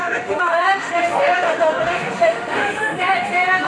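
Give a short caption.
Overlapping speech: several voices talking over one another at once, with no single speaker clear.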